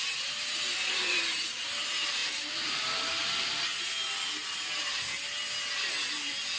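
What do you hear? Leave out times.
A saw cutting through wood without a break, a continuous rasping sawing noise with a repeating rise and fall in pitch.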